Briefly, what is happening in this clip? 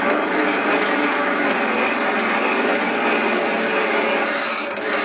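Steel of a carving gouge being ground on a hand-cranked bench grinder: a steady, continuous grinding hiss of the edge against the spinning abrasive wheel.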